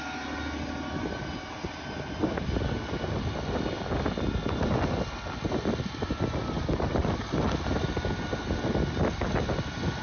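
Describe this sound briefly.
A 1964 International 706 tractor's six-cylinder gasoline engine running steadily as the tractor is driven slowly.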